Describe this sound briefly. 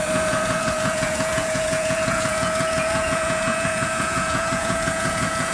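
Scissor lift's hydraulic pump running steadily while the platform raises, a single steady whine over a fast pulsing hum.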